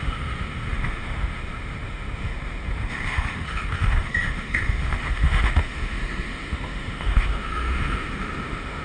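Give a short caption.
Excavator's diesel engine running steadily in the background as a low rumble.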